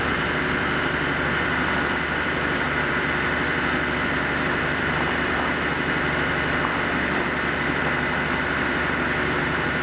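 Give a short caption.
Fire engine's engine and pump running steadily while the crew feeds a foam line.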